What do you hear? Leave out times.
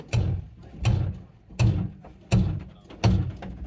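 Hand hammer knocking on a truck cab's sheet-steel door pillar: quick, sharp metallic knocks and clicks.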